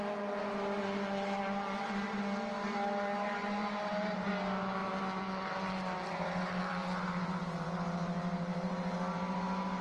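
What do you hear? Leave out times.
A pack of 1300 cc four-cylinder touring cars (Ladas, Zastava, Samara, Škoda Favorit) racing by, several engines at once revving up and down through gear changes.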